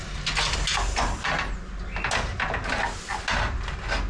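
Irregular clicks and light knocks of a motherboard being set into a computer case and shifted about to line up with its mounting holes and locating pin, with one sharper knock about three and a half seconds in.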